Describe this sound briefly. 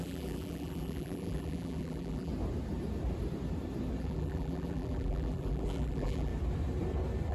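Nankai 6000 series stainless-steel commuter train pulling out and gathering speed past the platform.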